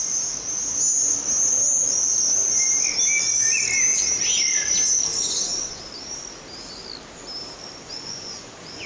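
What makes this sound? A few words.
blackbird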